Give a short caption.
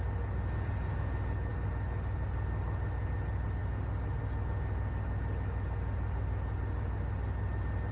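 KiHa 122 series diesel railcar idling while stopped at the platform: a steady low engine rumble with a faint, even whine above it.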